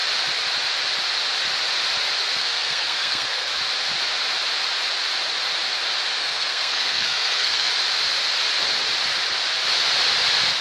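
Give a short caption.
Heavy rain pouring steadily onto trees and grass: a dense, even hiss.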